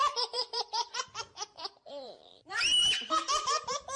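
A child laughing hard in two bouts, each opening with a high squeal and running on in quick 'ha-ha-ha' pulses, with a short break about halfway through.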